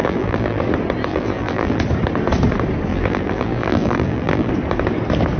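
Aerial fireworks display: a dense, irregular run of sharp bangs and crackles from shells bursting, several a second.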